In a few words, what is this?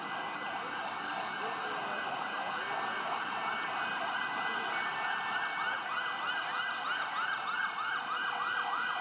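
siren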